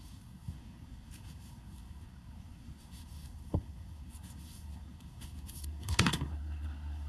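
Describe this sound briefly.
Hands working a very ripe avocado in the kitchen.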